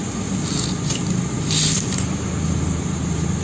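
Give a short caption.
A steady low rumble.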